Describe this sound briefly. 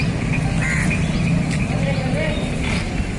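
Indistinct murmur of a gathered outdoor crowd, a steady bed of voices that swells and fades.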